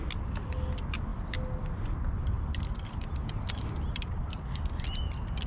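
Irregular light clicks and ticks from fishing rods being handled and packed up, over a steady low rumble.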